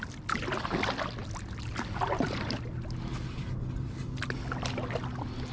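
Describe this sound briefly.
Canoe being paddled across calm water, with paddle strokes and scattered knocks of the paddle against the hull.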